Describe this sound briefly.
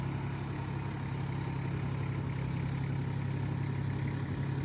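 New Holland 4710 tractor's diesel engine running steadily under load while it pulls a rotavator through a flooded paddy, puddling the mud.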